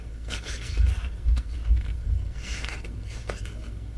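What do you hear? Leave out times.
Cardboard being worked by hand: a run of short, irregular scratching and scraping strokes, some in quick clusters and a few louder ones, over a faint steady low hum.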